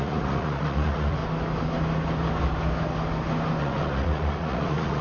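Steady mechanical drone: a constant low hum under an even wash of noise.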